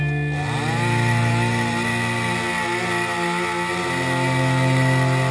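Chainsaw engine revving up about half a second in, then running hard and cutting into a fallen log, its pitch wavering slightly as the chain bites.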